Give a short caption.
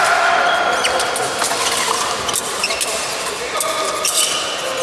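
Fencing bout: fencers' footwork thumping and stamping on a wooden sports-hall floor, with short sharp clicks of blades. Voices echo through a large hall.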